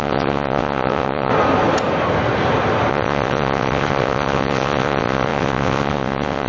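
Class 73 electro-diesel locomotive coupled to a rail crane at the platform: a steady, unbroken train running noise.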